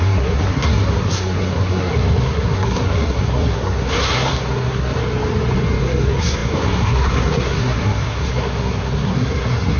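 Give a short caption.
Komatsu D31A bulldozer's diesel engine running steadily under load while it works soil.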